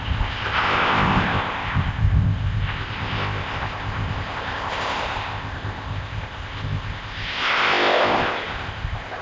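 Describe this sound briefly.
Small waves breaking and washing up a sandy shore.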